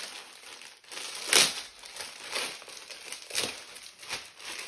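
Wrapping paper being torn open and crumpled by hand, in irregular crinkling rustles, the loudest about one and a half seconds in.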